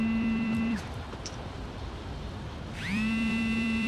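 Mobile phone buzzing with an incoming call: two identical buzzes, each over a second long and about two seconds apart, each rising briefly in pitch as it starts, then holding steady.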